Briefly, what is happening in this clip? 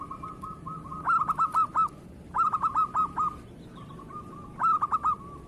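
Zebra dove (perkutut) cooing.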